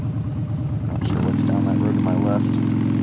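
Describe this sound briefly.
Cruiser motorcycle engine running at a steady cruise, heard from the rider's seat with wind noise.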